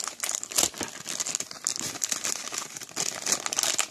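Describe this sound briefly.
A thin plastic toy bag crinkling and crackling continuously as hands squeeze and work it open.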